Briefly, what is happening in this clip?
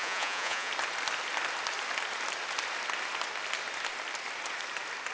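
Audience applauding.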